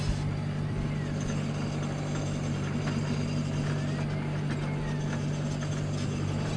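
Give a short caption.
Farm tractor's diesel engine running steadily under way, heard from inside the cab.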